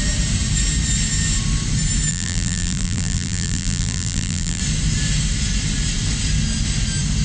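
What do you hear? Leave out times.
High-speed dental handpiece with a 330 bur running and cutting a plastic typodont molar: a steady high whine over a hiss, its pitch sinking slowly as the bur smooths the walls and widens the isthmus of an amalgam cavity preparation.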